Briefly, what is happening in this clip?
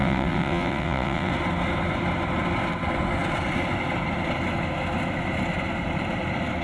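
Kubota DC-105X combine harvester running steadily under load, its diesel engine and threshing gear giving a continuous mechanical drone.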